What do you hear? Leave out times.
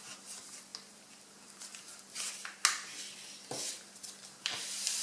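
A sheet of A4 paper being folded and creased by hand: faint rubbing as fingers smooth the folds flat, broken by a few brief crisp paper rustles.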